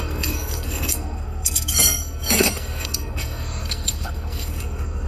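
Two sharp metallic clinks of metal tools being handled, about half a second apart, over a steady low hum.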